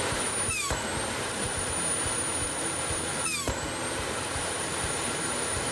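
Homebuilt jet turbine engine of a jet-powered motorcycle running with a loud rush and a high whine; the whine drops sharply three times, near the start, in the middle and near the end, and climbs back each time.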